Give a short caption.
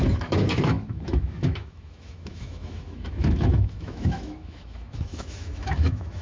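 Sheet-metal toolbox being handled and carried: irregular knocks, clanks and rattles.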